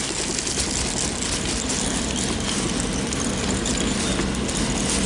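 A steady low motor drone under a constant hiss of wind and water.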